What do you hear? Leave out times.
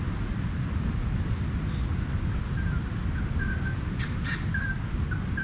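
Birds calling at daybreak.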